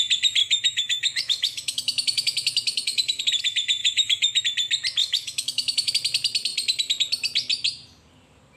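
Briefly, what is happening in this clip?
Fischer's lovebird giving a long, fast chattering trill.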